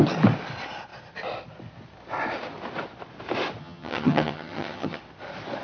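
Men panting and grunting hard as they grapple in a hand-to-hand fight, with scuffling and a few knocks near the start.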